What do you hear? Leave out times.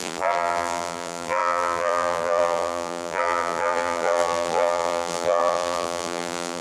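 Moose-hunting dog barking at bay (ståndskall), holding a moose cow and calf.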